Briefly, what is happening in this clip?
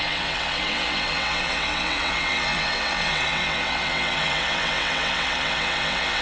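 Flex XFE 7-15 150 random orbital polisher running at a steady speed on setting four, its foam pad pressed against a car's painted panel: an even motor whine with the pad rubbing. Under the pressure the machine holds its speed without bogging down.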